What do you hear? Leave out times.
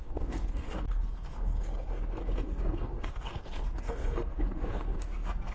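Soft, powdery ice being chewed close to a clip-on microphone: loud, dense crunching, along with fingers scraping loose ice around a stainless steel bowl.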